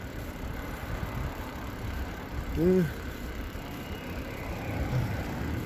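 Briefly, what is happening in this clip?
Low rumble of wind on the microphone and tyres rolling over a tarmac road while riding.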